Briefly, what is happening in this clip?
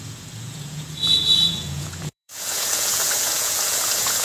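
Rounds of maida-and-suji dough frying in hot refined oil in a kadhai.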